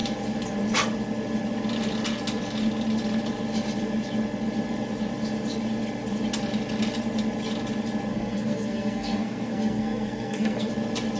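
Steady low machine hum in a workshop with scattered light clicks and ticks, and one sharper click about a second in, while the metal lathe's chuck stands still.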